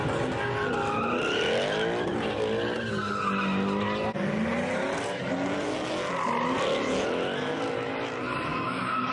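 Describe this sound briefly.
Car engines revving up and down with tyres squealing as cars spin donuts on pavement, the squeals and revs overlapping and rising and falling throughout.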